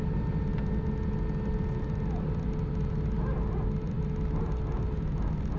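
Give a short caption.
Steady rumble of an Airbus A319 cabin as the jet taxis with its engines at low power.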